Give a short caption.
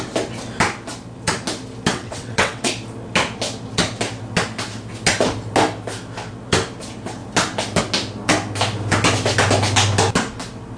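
Soccer ball being juggled and kicked on a concrete garage floor.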